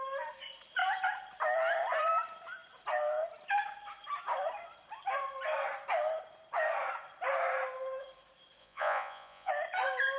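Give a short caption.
Beagles baying on a rabbit's trail.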